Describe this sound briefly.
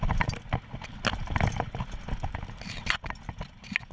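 Mountain bike rattling and knocking over a rough gravel trail at speed, tyres crunching on stones, with a low rumble underneath throughout.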